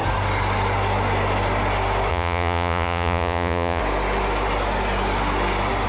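Loaded container flat wagons of a freight train rolling past at close range: a steady rumble of steel wheels on the rails.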